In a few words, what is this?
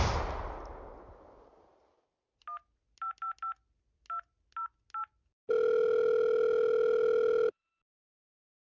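telephone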